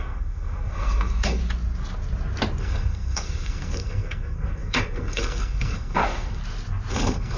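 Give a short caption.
Scattered clicks and knocks of metal tools and parts being handled and set down on a plywood work board.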